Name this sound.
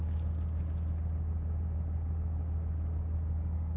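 diesel engine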